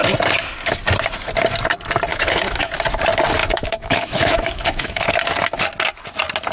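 Hard plastic crackling and snapping in quick, irregular clicks as hands twist and pull at the neck of a large blue plastic water jug.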